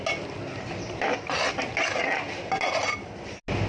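Metal spoon stirring thick mango pickle in a metal pot, scraping and clinking against the pot's sides and bottom. There is a single clink near the start and a busy run of scrapes in the middle, and the sound cuts off abruptly just before the end.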